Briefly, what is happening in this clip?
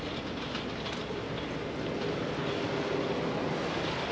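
A train running on nearby tracks.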